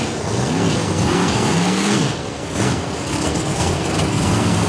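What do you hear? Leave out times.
Lifted mud-bog truck's engine revving hard over and over, its pitch sweeping up and dropping back again and again as it is driven through the mud pit.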